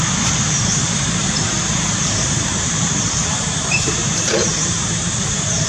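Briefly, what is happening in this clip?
Steady outdoor background: a low, even rumble under a constant high insect drone.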